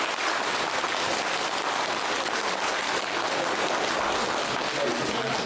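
Many people applauding together, a steady wash of hand claps held at one level.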